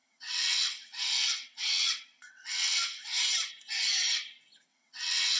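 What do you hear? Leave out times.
Cockatoo screeching: harsh calls in runs of three or four.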